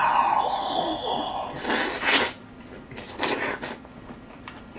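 A long slurp as a big mouthful of braised kimchi and short rib is sucked in off a fork, followed by two short, loud, breathy snorts through the nose.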